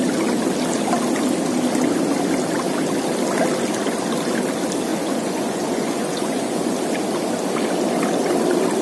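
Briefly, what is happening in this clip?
Small river flowing over a shallow stretch, water babbling and splashing steadily.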